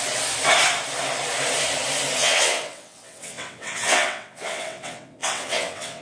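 A handheld power drill runs steadily for about three seconds and stops, followed by a few short knocks and clatters of work on the steel stud framing.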